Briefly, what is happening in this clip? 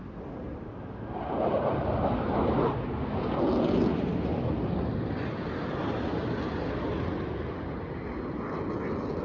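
Jet aircraft flying over in formation: a low steady rumble.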